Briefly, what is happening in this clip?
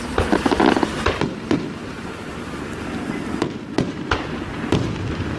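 Aerial fireworks shells going off in a display, many sharp bangs at uneven intervals, with dense clusters of rapid crackling pops at three points.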